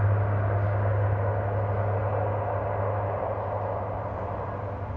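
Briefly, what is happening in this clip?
C-130J Hercules' four Rolls-Royce AE 2100 turboprop engines and six-bladed propellers running at taxi power, a steady propeller drone with a low hum.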